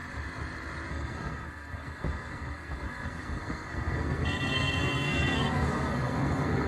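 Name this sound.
motorcycle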